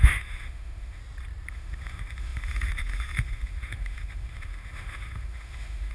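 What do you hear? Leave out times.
Wind noise on a handheld pole-mounted action camera's microphone while snowboarding down through deep powder, with the board's steady hiss in the snow.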